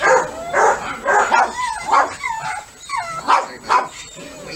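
Dog barking again and again, roughly two barks a second, with high wavering yelps and whines between the barks around the middle.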